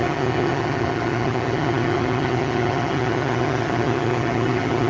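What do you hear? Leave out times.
Liebherr HS 853 dragline crane working its bucket: a steady low diesel drone, with whining tones from the drive that rise and fall in pitch as it hoists and swings.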